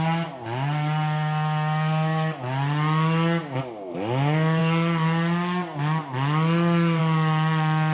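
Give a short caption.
Two-stroke chainsaw running at high revs while cutting into a durian tree trunk.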